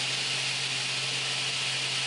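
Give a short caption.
OGAM PO-340 track-feed multi-rip saw running with its blade spinning free and no wood in the cut: a steady low hum under a high airy hiss.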